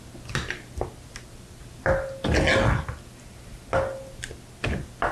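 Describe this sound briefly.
Wooden spoon stirring thick tomato sauce in a small pot: soft scattered knocks and scrapes against the pot, some with a brief ring.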